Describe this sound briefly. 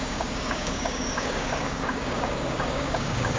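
Scania R580's V8 diesel running steadily while hauling a heavy load, heard inside the cab as a constant rumble mixed with road noise.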